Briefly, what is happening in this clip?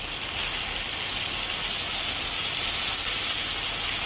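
Skin-on salmon chunks frying in olive oil in a nonstick pan, giving a steady sizzle. Tongs make occasional light clicks as they move the pieces.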